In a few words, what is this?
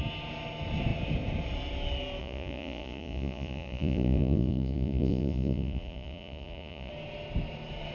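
wind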